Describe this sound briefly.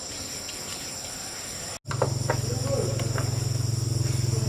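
Steady, high-pitched chirring of insects.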